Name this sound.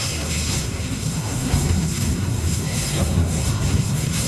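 freight train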